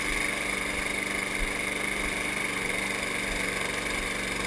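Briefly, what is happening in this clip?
Walk-behind gas lawn mower engine running steadily while cutting grass, heard close up from the operator's position, its pitch wavering slightly under load, with a few brief ticks.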